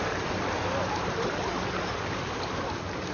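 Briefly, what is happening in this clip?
Steady shoreline background noise of gently lapping water, with faint voices in it.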